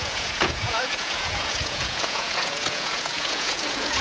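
A car door shuts with a single sharp knock about half a second in, over a steady outdoor hiss with faint voices.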